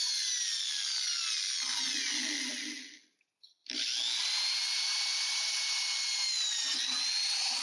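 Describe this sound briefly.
Electric hand drill running at speed as its bit bores out a hole in the mailbox's cast-aluminum wall, a steady motor-and-cutting noise with a whine that keeps sliding down in pitch.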